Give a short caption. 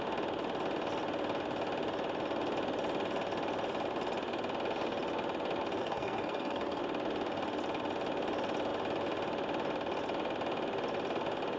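Home-movie film projector running steadily: a constant mechanical whir with a few held hum tones.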